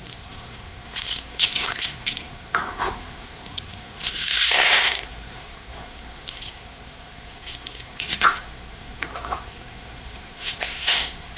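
Plastic topping containers handled and opened: scattered faint rustles and clicks, with a longer, louder rustle about four to five seconds in.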